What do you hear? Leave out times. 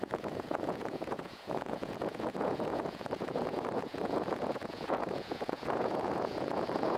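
Tobu 100 series Spacia limited-express electric train passing a station at speed.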